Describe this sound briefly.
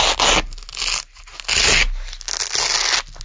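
Round Velcro hook-and-loop patches being peeled off a board one after another.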